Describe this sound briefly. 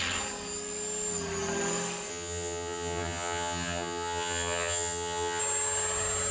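Electric Align T-Rex 500 RC helicopter in aerobatic flight: a high-pitched motor and gear whine over rotor blade whoosh.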